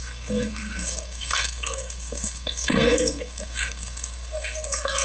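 Fingertips rubbing lotion into the skin of the cheek: faint, intermittent soft rubbing sounds, the loudest about two and a half seconds in.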